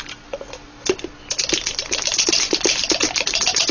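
Small chocolate balls rattling and clicking inside a hollow ball-shaped container as it is shaken and tipped up. A few clicks come first, then a dense rapid rattle from about one and a half seconds in. The chocolates are stuck and won't come out.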